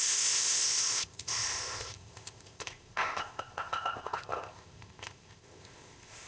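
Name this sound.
aerosol spray can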